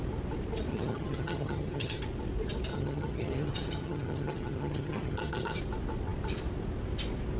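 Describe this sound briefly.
Irregular light metallic clicks and clinks of hand tools on a diesel engine's valve gear during a valve adjustment.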